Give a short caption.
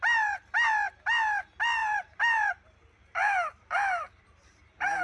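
A man imitating a crow with his voice.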